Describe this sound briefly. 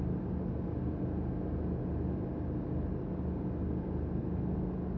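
Volvo Penta IPS500 diesel drive of a Sessa C42 motor cruiser running steadily at planing speed, heard from the enclosed helm as a muted, unchanging low drone.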